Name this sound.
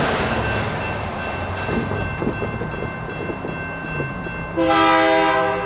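train horn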